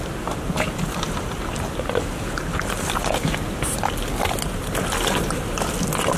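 Footsteps of rubber boots squelching through wet mud, an irregular short squish or click with each step at a walking pace.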